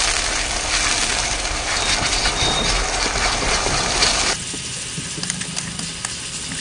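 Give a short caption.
Sliced onions sizzling in hot oil in a steel kadhai, stirred with a metal spatula that scrapes and clicks against the pan now and then.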